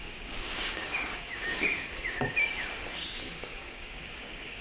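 Birds chirping in short, quick calls over a steady outdoor hiss, with a single click about halfway through.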